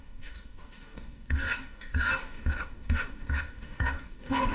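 Metal fork scraping and knocking on a wooden cutting board, gathering leftover salad, in a run of about seven short strokes starting about one and a half seconds in.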